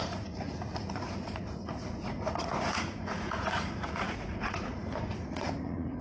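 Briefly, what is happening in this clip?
Cardboard packaging being handled and opened: scattered soft clicks, taps and rustles of the box and inner tray.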